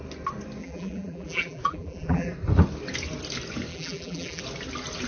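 Water sloshing and running in a stainless steel sink as hands rub and squeeze a raw octopus in a bowl of water, with a few soft knocks early on. About halfway through, a steady hiss of running water sets in.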